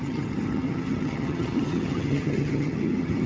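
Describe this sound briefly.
Intermodal container freight wagons rolling past close by, a steady rumble and clatter of wheels on the rails.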